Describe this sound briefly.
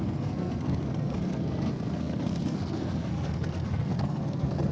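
Cruiser motorcycle engine running steadily while riding, with road noise.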